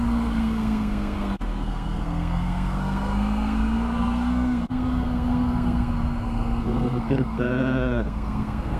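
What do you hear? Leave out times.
Kawasaki Ninja 250R's parallel-twin engine running at a steady low cruising speed, its pitch rising and falling gently with the throttle, over a constant low wind rumble.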